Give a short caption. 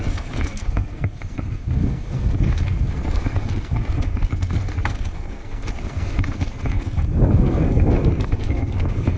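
Mountain bike rolling down a loose, rocky gravel track.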